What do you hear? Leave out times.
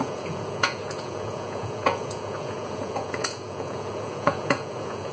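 Wooden spoon stirring diced tomatoes in a stainless steel saucepan, with irregular clicks and taps of the spoon against the pan over a steady cooking hiss.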